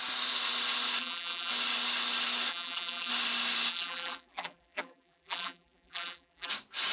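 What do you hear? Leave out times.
Power drill driving a pocket hole screw into plywood.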